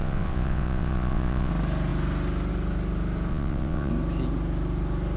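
Liveaboard dive boat's engine running: a steady deep drone, its pitch shifting slightly about two seconds in.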